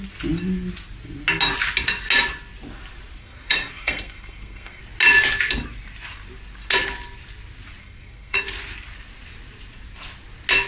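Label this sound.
salad servers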